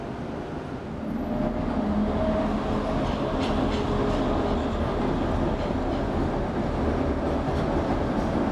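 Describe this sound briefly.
Ride noise heard from inside a 1948 St. Louis-built PCC streetcar running along the track: a steady hum with steel wheels rolling on rail.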